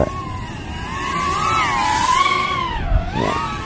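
Brushless motors of a small 85 mm whoop-style FPV quadcopter whining in flight, the pitch sweeping up and down with throttle, loudest about halfway and dipping briefly near the end.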